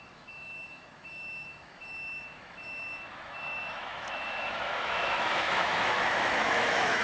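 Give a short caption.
Amtrak Keystone train, led by an ACS-64 electric locomotive, passing at speed.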